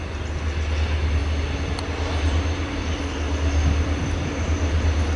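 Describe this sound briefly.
Two BB 67400 diesel locomotives working in multiple with a freight train, approaching from a distance with a low engine rumble.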